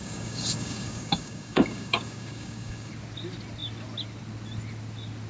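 A few sharp clicks and knocks from fishing tackle being handled, the loudest about one and a half seconds in, followed by faint bird chirps over a low steady hum.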